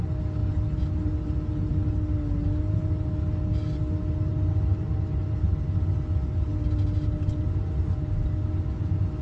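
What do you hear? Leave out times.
Wheel loader's diesel engine running at steady revs, heard from inside the cab as a low rumble.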